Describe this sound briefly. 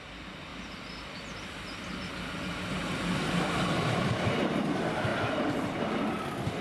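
A diesel train approaching along the line.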